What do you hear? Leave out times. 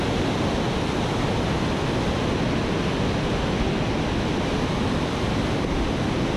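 Whitewater of a large river rushing over falls and rapids: a loud, steady, unbroken rush of water.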